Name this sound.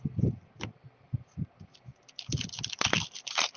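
card pack wrapper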